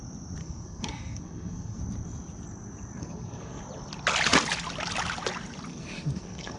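A catfish lowered over the side of a kayak splashes into the water about four seconds in and thrashes briefly at the surface. Under it runs a steady, high-pitched drone of insects.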